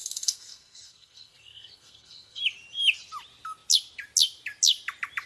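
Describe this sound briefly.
Songbirds chirping and calling, with quick down-slurred notes and rapid trills.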